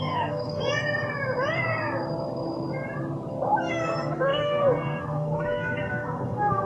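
Cats meowing: a quick run of short rising-and-falling calls at several different pitches, some overlapping, playing from a laptop's speaker.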